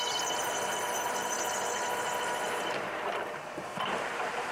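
Metal lathe running while a threading tool cuts a thread pass on a stainless steel tube, giving a steady high whine and hiss that stops about three seconds in. A sharp click about four seconds in.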